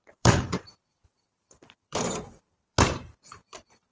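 A basketball thudding against hard surfaces: three loud hits spread over a few seconds, with a few fainter knocks between.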